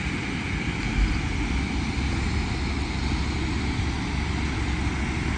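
Steady low rumble and hiss of wind buffeting the microphone outdoors. The rumble grows stronger about a second in.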